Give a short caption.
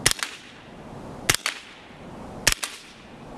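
Suppressed B&T GHM9 9mm firing slow, aimed single shots.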